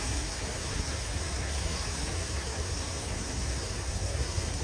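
Steady outdoor background noise: a low, flickering rumble under an even hiss, with no distinct events.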